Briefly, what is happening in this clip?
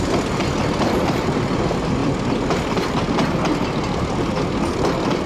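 A DE-class diesel-electric locomotive climbing under load as it passes.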